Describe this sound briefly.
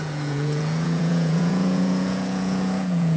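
A 4WD wagon's engine revving hard under load as it drives through soft sand.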